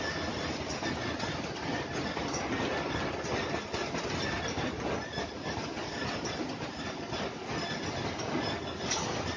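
Powered roller conveyor line running: a steady rattle of metal rollers with scattered clicks and knocks as cartons ride along it.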